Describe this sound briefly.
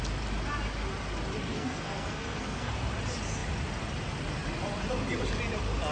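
Street traffic: a steady low rumble of idling and passing cars and taxis.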